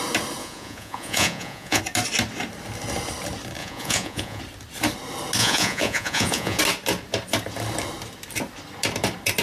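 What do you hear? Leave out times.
Irregular clicks and snaps as pliers and fingers work the tabs holding a hard-drive bracket inside a satellite set-top box's sheet-metal chassis.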